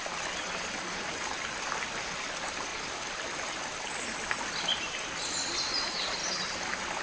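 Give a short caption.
Creek water running steadily, with birds chirping now and then over it.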